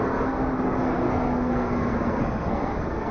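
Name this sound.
wind noise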